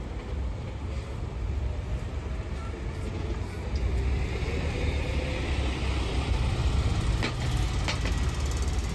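Street traffic: a vehicle's engine rumbles steadily, and road noise swells as it passes close by in the middle. Two sharp clicks come near the end.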